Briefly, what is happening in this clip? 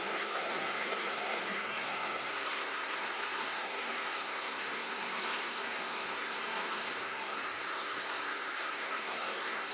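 Airless paint sprayer spraying a ceiling: a steady loud hiss of atomised paint over a steady low hum.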